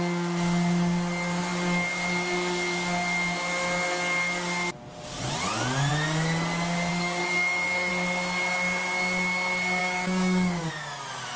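Electric random orbital sander sanding cedar boards with 120-grit paper: a steady motor whine that cuts off about four and a half seconds in, starts again and rises back to speed, then winds down with falling pitch near the end.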